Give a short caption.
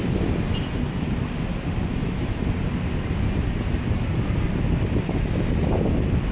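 Steady road traffic noise from a busy multi-lane road.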